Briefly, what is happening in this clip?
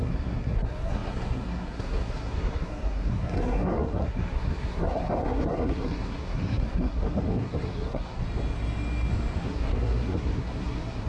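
City buses pulling away and passing through a street junction one after another, engines running over street traffic noise.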